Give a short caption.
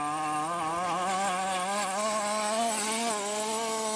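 Small 29cc two-stroke gas engine of a 1/5-scale RC buggy, fitted with a Jetpro tuned pipe, held at full throttle on a high-speed pass. Its pitch climbs a little and wavers over the rough ground.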